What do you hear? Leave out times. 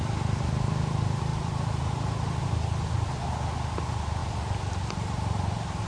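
Steady low rumble, even throughout, with no clear bird call standing out.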